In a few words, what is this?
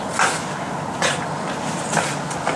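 dog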